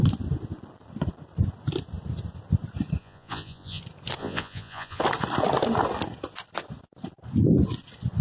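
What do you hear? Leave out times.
Footsteps rustling through dry grass and brush, with many scattered sharp twig snaps and crackles and a few longer rustles.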